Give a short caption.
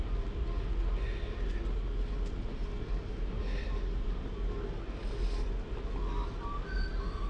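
Steady wind rumble on the microphone of a camera riding on a moving bicycle.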